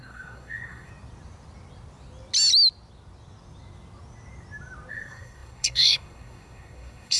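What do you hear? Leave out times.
Eurasian siskin calling.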